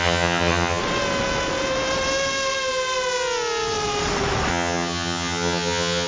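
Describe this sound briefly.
Electric motors and propellers of a small FPV aircraft heard from its onboard camera.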